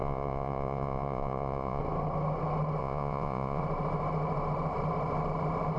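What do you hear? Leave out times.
Harley-Davidson Softail Heritage's V-twin engine running steadily on the road, heard from the bike.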